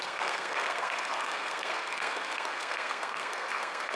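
Audience applauding: many hands clapping at once in a steady, dense patter.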